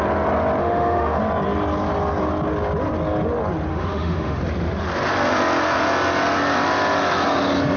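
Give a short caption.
Vintage Super Stock muscle-car V8 drag racers at full throttle.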